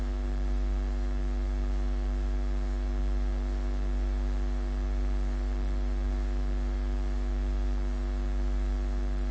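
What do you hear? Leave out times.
Steady electrical mains hum with a ladder of overtones and a faint hiss, unchanging throughout.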